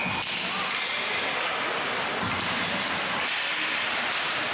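Basketball gym noise: thumps of a basketball on the court and general court bustle, with voices in the background. A steady high buzzer tone cuts off just after the start.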